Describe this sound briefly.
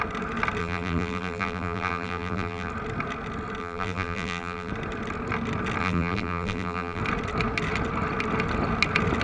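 A vehicle engine running at a steady speed, a constant drone over a low rumble.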